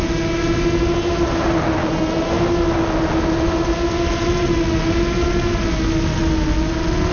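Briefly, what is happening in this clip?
Emax 250 racing quadcopter's four Emax MT2204 2300KV brushless motors spinning HQ 6045 props at speed, heard from the onboard camera: a steady high motor whine that dips in pitch briefly a few times, with several bursts of rushing air noise.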